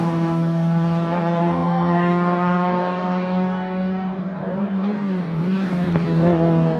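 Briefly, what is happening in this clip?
Alfa Romeo GTV 2000's twin-cam four-cylinder engine driven hard, its pitch climbing and dropping again and again as the car accelerates and comes off the throttle through the bends.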